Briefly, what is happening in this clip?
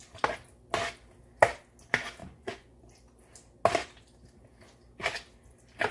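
Hands mixing raw chicken pieces with spices in a ceramic bowl: irregular wet squelches and sharp clicks, some in quick clusters, with short pauses between.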